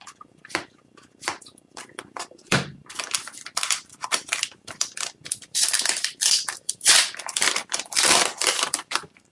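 Cardboard trading cards being handled: sharp clicks and snaps as cards are flicked and slid off a stack, with a few longer swishes of cards rubbing past each other in the second half.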